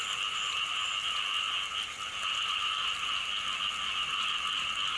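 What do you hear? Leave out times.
A steady, unbroken chorus of calling frogs, high-pitched.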